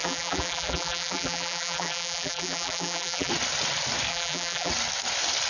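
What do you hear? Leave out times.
Freshly added chopped tomatoes and onions frying in hot oil, sizzling steadily, while a wooden spatula stirs and scrapes them around the pan in many short strokes.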